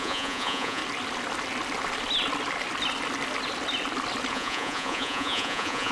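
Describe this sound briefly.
Steady trickle of running water.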